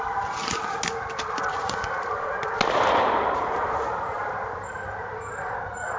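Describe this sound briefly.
A pack of hounds baying together without a break, their voices overlapping.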